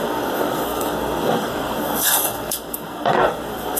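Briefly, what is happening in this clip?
Masking tape pulled off the roll and torn.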